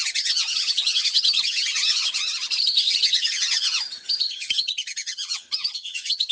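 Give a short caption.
Whistling duck (belibis) lure-call recording: a flock of many overlapping high, whistled calls, a dense chorus of short falling notes that runs on without a break.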